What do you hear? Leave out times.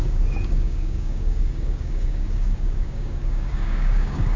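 Car interior noise while driving: a steady low engine and road rumble.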